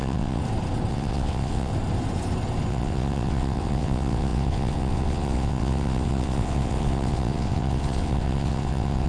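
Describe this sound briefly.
Scania OmniLink CL94UA city bus running with a steady low engine drone.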